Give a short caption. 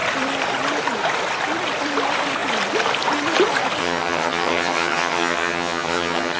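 Running water of a small stream, trickling and gurgling at an even level with no breaks.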